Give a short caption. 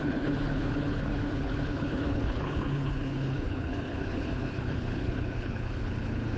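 Moto Morini X-Cape 650's parallel-twin engine running at a steady cruise on a twisty road, heard from on the bike over a steady rush of road noise.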